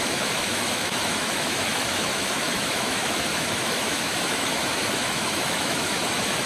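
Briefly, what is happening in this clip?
Shallow rocky stream rushing steadily over stones.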